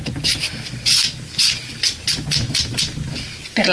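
A sponge nail buffer block scuffing across a gel nail in short, irregular strokes, about two or three a second.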